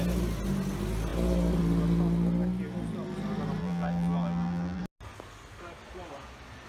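Race car engines running and revving loudly as cars pull away down a pit lane. The sound cuts off abruptly about five seconds in, leaving a much quieter background.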